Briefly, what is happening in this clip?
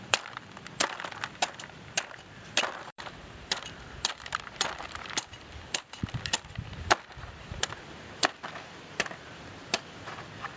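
Large kitchen knife chopping and slicing the spiky rind off a raw jackfruit against a wooden log.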